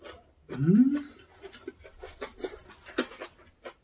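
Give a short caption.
A person eating a big mouthful close to the microphone.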